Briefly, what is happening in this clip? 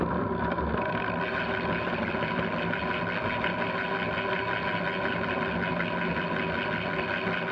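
Steady wind and road noise picked up by a bike-mounted camera at about 25–30 mph on a lane, with a few sharp clicks from bumps.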